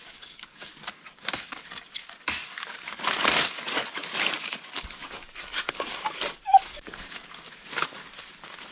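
Leaves and undergrowth rustling and crackling in irregular bursts, as of people moving through and handling forest plants. A single short squeak-like note sounds about six and a half seconds in.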